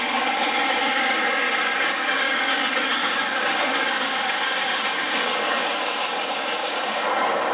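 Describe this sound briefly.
Coaches of a passenger train rolling past.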